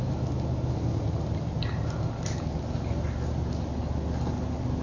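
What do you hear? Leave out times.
A person chewing a mouthful of McRib pork sandwich close to the microphone.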